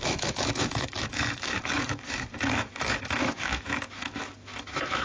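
Knife sawing through a crusty, seed-topped loaf of freshly baked gluten-free brown bread on a wooden cutting board: a run of quick back-and-forth strokes.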